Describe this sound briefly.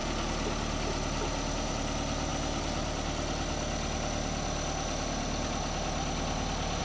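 Heavy engine running steadily at idle, a low even hum, from the engine-driven hydraulic lifting unit of a building-moving rig.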